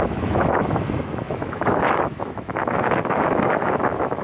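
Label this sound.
wind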